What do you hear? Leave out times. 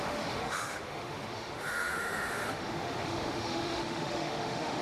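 Steady jet engine noise from an Airbus A320 taxiing, with a few short crow caws over it.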